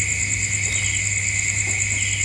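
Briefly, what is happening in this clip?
A steady night chorus of insects chirping in a fast pulsed rhythm over a low hum.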